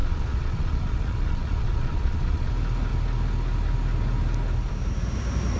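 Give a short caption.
An engine idling steadily, a low rumble with a faint steady hum above it.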